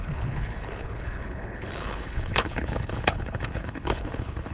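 Inline skate wheels rolling over concrete with a steady rumble, with several sharp clicks in the second half.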